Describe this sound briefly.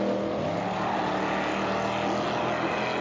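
Engine of a lifted Cadillac Escalade-bodied mega mud truck running hard at steady revs under load, over a rushing noise of the tyres churning dirt.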